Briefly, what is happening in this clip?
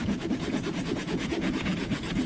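Folding hand saw cutting through a dead, rotting tree trunk with quick, even back-and-forth rasping strokes.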